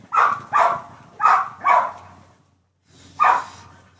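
A dog barking repeatedly, the barks coming in quick pairs. The sound drops out completely for a moment about three seconds in.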